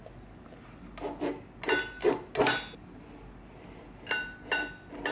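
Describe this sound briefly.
Guillotine paper cutter chopping through printed sheets: many sharp cuts in irregular clusters, each with a brief metallic ring from the blade.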